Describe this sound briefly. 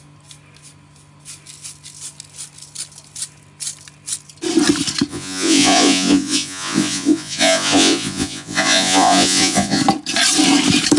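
Sharp, irregular clicks and taps as salt and spices are added to raw meat shanks in a steel pot, over a faint low hum.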